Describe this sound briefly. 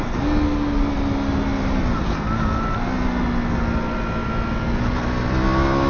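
Motorcycle engine running under way, its pitch climbing slowly and dropping back several times as the throttle is opened and eased off, over steady wind noise.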